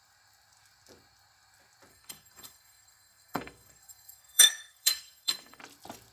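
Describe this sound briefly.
Scattered scrapes and taps of a plastic spatula stirring ground beef, onion and green pepper in a frying pan.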